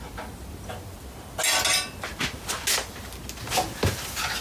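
Metal clinks and a short clattering rattle of an Allen key and the steel blade-guide fittings of a Dewalt 876 bandsaw, handled while the guide blocks are loosened and moved back for a blade change. The clatter about one and a half seconds in is the loudest; a few lighter clicks and a dull knock follow.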